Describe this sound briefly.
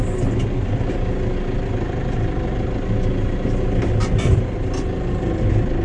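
Case Farmall 75 C tractor's diesel engine running under load, heard from inside the cab, its pitch rising and falling several times while the front loader works with a round bale on the bale fork. Occasional sharp knocks and rattles sound over it.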